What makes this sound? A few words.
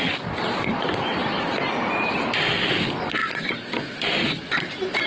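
cordless drill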